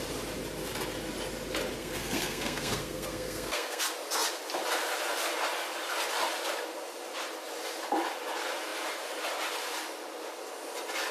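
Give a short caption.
A homemade wooden levelling board on a long handle dragged back and forth over loose sand, a scraping hiss with irregular short knocks and scrapes.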